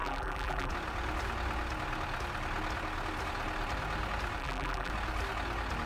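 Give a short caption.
Scania 164 580's V8 diesel engine idling steadily.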